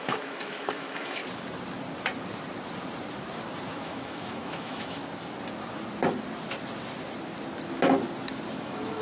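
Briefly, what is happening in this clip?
A wooden canoe paddle being handled and wiped with a rag on a workbench.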